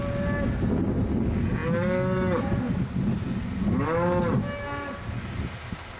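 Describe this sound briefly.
Beef cattle in a herd mooing: several calls from different animals.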